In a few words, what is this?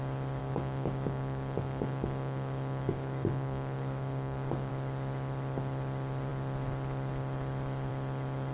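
marker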